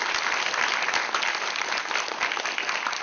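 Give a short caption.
Audience applauding steadily.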